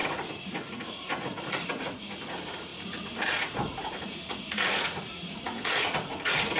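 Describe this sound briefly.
Hand socket ratchet clicking in repeated runs, stroke after stroke, as 14 mm bolts are backed out, with an occasional sharper metal clink.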